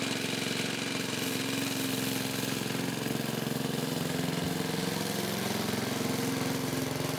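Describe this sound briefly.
Vintage Goodall rotary lawn mower's 3 hp Briggs & Stratton four-stroke engine running steadily while cutting grass.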